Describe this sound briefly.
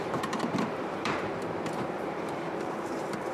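A scattering of sharp plastic clicks and knocks as a screwdriver pries at the clipped-in black plastic shifter trim panel of a Honda Civic's centre console.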